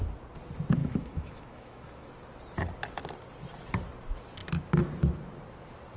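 Scattered light taps, knocks and clicks, with two louder thumps about five seconds in.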